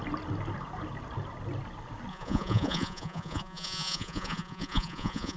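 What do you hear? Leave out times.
Scuba diver breathing underwater through a regulator: bubbling exhalations (three.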